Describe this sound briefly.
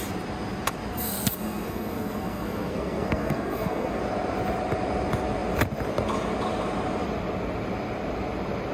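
TIG welding arc running on a 2-inch stainless pipe-to-flange joint during the root pass, a steady hiss and buzz at low current.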